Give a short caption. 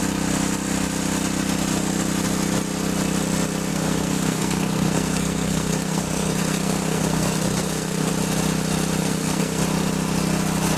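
Cub Cadet RT 65H rear-tine tiller working soil: its Honda 6.5 hp single-cylinder engine runs steadily under load while the counter-rotating tines churn the dirt.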